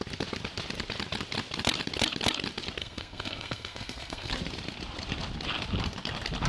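Paintball markers firing in quick, irregular pops, with three loud sharp cracks about one and a half seconds in.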